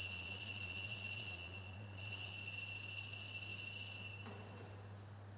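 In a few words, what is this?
altar bell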